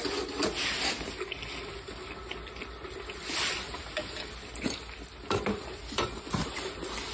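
Soft rustling and several light knocks and clinks of tableware: a metal bowl of food and chopsticks being set down on a steel camp table, with a quick run of knocks a little past the middle.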